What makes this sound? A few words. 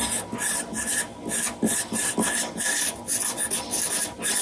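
pencil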